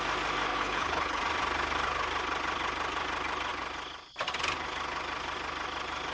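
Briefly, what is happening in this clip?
Tractor engine running in stretches, the sound typical of a tractor pulling a loaded trolley.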